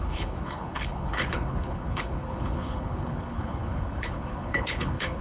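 Light metal clicks and clinks of a lug wrench being fitted onto and worked on a car wheel's lug nuts to loosen them. A quick run of sharper, louder clinks comes about four and a half seconds in.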